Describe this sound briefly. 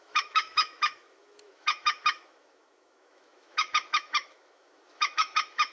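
Recorded lure call of a wetland rail, the kind played to draw paddy-field birds to nets.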